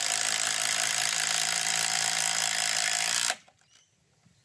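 Cordless impact driver hammering continuously as it drives a screw, then stopping abruptly about three and a half seconds in.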